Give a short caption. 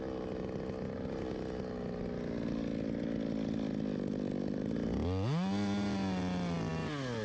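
Gas chainsaw engine running and cutting wood, its pitch wavering up and down as the chain bites and frees.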